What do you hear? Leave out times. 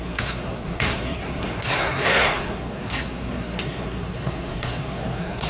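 Metal spoon and metal chopsticks clinking and scraping against a ceramic bowl while jjajangmyeon noodles are mixed into their black-bean sauce. A few longer scrapes early on.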